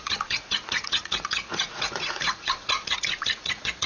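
Eggs being beaten in a ceramic mug: a metal utensil clicks against the inside of the mug in a fast, even rhythm of about ten taps a second.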